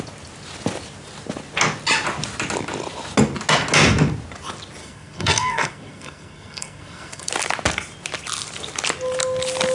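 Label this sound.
chicken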